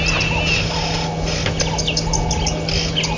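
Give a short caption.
Bush ambience.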